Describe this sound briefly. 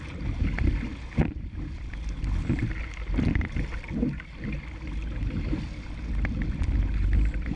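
Wind buffeting a deck-mounted camera's microphone on a single-handed sailing dinghy under way, a heavy gusting rumble, over water rushing and slapping along the hull, with scattered splashes of spray.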